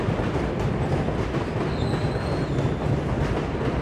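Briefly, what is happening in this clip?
R62 subway cars running past close by on an elevated steel structure: a loud, steady rumble and clatter of wheels over the rail joints.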